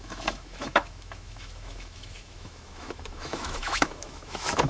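Handling noises as a wiring harness and plastic HVAC box are worked into place: light rustling with scattered sharp clicks and knocks, the sharpest about a second in and at about four seconds, and a small cluster near the end.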